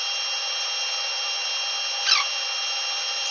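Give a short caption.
Lathe turning at about 200 RPM while a sine-plate roll is hand-lapped with garnet-based abrasive in a custom lap: a steady whine and hiss, with a few short squeaks now and then.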